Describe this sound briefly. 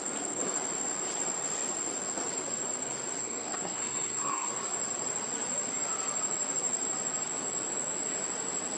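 Insects droning steadily in the forest, a thin unbroken high buzz, over a steady low background hiss with a few faint ticks.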